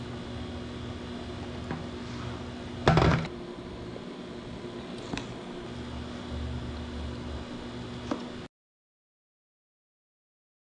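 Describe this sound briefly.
A blender pitcher and plastic cups being handled.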